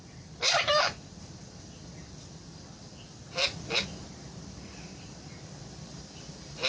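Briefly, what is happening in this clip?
Alexandrine parakeets calling.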